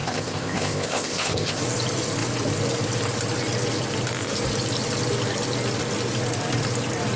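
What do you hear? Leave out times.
Dried salted sardines (tuyo) sizzling steadily in hot oil in a frying pan.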